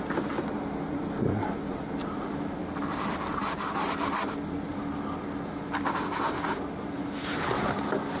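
Paintbrush stroking oil paint onto a stretched canvas: scratchy strokes in about four short spells.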